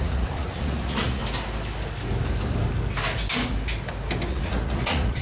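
Low, steady rumble of a small harbour ferry under way, with a few sharp clacks, two of them close together around the middle.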